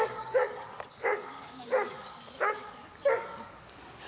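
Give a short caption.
A dog barking repeatedly.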